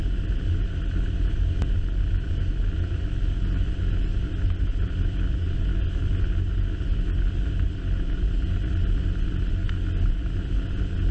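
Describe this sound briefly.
Small boat's outboard motor running steadily at speed, mixed with the rush of wind and water from the boat's movement.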